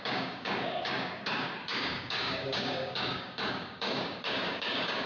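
Hammer blows in a steady run, about three a second, each a sharp knock with a short ring, as a hammer drives at the base of a wooden stair railing post.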